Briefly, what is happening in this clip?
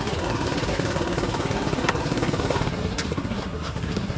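Go-kart engine running hard under throttle, heard from the driver's seat with the note pulsing fast and even.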